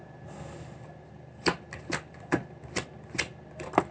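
A deck of tarot cards being shuffled by hand. After about a second and a half comes a run of soft, quick, irregular clicks as the cards slip and snap against one another.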